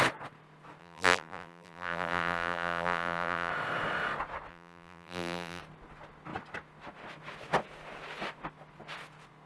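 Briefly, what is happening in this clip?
A large area rug being handled and unrolled on a hardwood floor.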